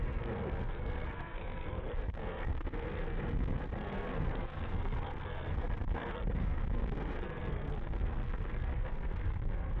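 Wind rushing over the microphone mixed with the drift trike's wheels rolling and sliding on asphalt at speed, a loud, steady rushing noise. The noise changes abruptly near the end.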